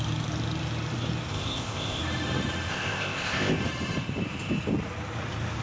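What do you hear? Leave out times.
Engine and road noise inside a moving vehicle in city traffic, with a steady low hum.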